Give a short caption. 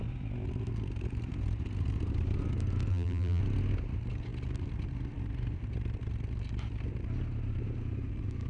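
A 2000 Honda Shadow Aero 1100's V-twin engine running while riding, mixed with wind rumble on a helmet-mounted microphone.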